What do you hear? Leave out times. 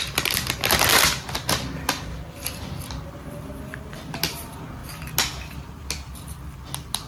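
Packaging being torn and crumpled by hand.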